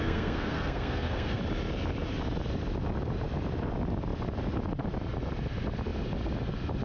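UTV engine running as it drives over sand, with wind buffeting the microphone; a steady, loud mix of engine and rushing noise.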